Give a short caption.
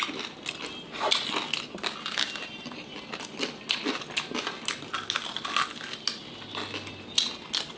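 Crispy fried pork knuckle (chicharon) being bitten and chewed, a steady run of small crunches and crackles of the crisp skin.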